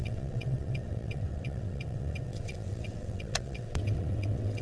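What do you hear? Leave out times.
Car driving slowly on a residential street, heard from inside the cabin.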